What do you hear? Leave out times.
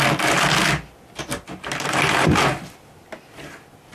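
Wool being carded with a pair of wooden hand carders.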